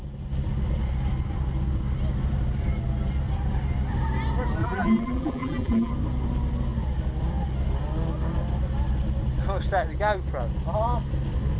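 Nissan S15 Silvia drift car's engine idling steadily, heard from inside the cabin.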